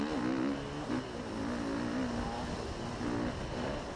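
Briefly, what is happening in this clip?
KTM dirt bike engine at full race pace, revving up and dropping back again and again as the rider works the throttle and shifts gears.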